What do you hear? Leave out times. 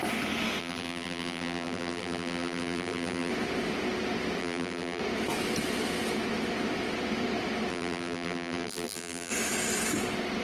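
Steady machine hum with faint hissing at times from an argon spot-welding station, and a few sharp metallic clicks as a workpiece is set into the welding jig.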